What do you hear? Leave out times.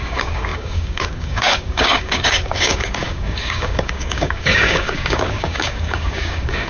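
Cardboard Amazon parcel being torn open and handled by hand: irregular clusters of sharp snaps, rips and crinkles of cardboard and paper, over a steady low hum.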